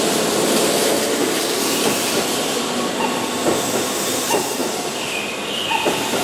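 Keihan 2200 series electric train, set 2225, running past along a station platform. Its wheels click over the rail joints, with a faint high wheel squeal through the middle.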